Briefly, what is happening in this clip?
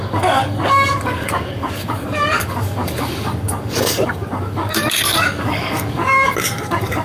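Chickens clucking in the yard.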